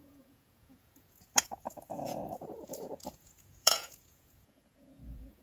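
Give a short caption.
A rooster and a hen pecking at scattered rice on bare dirt.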